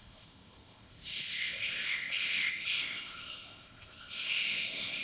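Harsh, high-pitched screeching animal calls in two bouts of a couple of seconds each. The first starts abruptly about a second in, and the second begins about four seconds in. Each bout pulses a couple of times a second.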